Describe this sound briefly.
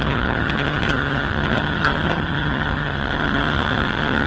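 Race truck's engine running steadily at low speed, heard from inside the cockpit, its note shifting slightly in pitch.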